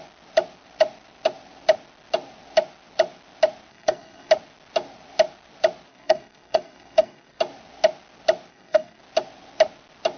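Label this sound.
clock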